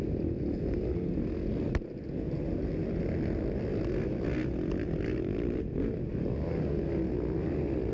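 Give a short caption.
Motocross bike engines at racing throttle, heard from the rider's helmet camera, the pitch rising and falling repeatedly as the rider accelerates and shifts, with the other bikes of the pack running close by.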